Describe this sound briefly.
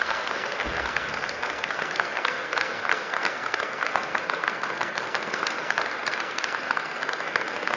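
Audience applauding.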